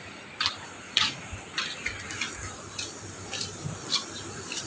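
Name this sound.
footsteps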